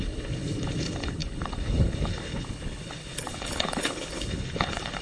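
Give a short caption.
Mountain bike rolling down a rocky dirt trail, its tyres crunching over gravel and stones under a steady low rumble. The bike rattles and knocks sharply over bumps, with a thin high squeal a few times.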